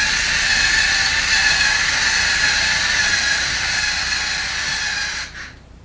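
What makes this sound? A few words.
robot motor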